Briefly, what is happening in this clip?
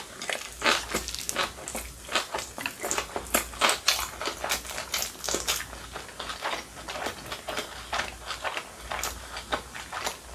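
Close-up eating sounds: a person chewing kimchi, noodles and kimbap, with a steady run of small wet clicks.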